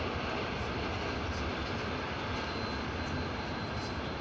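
A Moscow Metro 81-740/741 'Rusich' articulated train running between stations, heard from inside the car as a loud, steady roar of wheels, motors and tunnel noise, with a faint high whine partway through.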